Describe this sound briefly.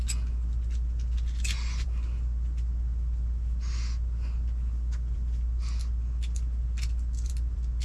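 Small plastic and metal parts of a Team Associated RC10T kit being handled and fitted by hand: scattered light clicks and brief scrapes as ball studs go onto the suspension arms.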